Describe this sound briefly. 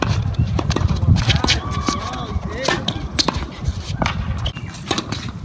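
Tennis balls struck by rackets and bouncing on an outdoor hard court: sharp pops at irregular intervals, several rallies at once, with faint voices behind.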